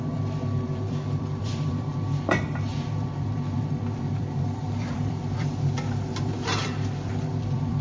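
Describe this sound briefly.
Metal utensil clinking and scraping against a stainless steel stockpot as crabs cooking in coconut milk are stirred and lifted, with a few sharp clanks standing out.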